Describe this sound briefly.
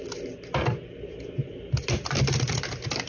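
A deck of oracle cards being shuffled by hand: three short bursts of rapid clicking card edges, with scattered single card taps between them.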